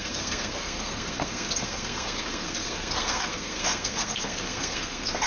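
Felt-tip marker writing on notebook paper: faint scratches and small taps over a low steady hiss, busier in the second half.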